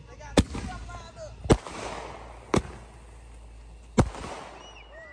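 Aerial fireworks bursting: four sharp bangs roughly a second apart, with a crackling hiss after the second.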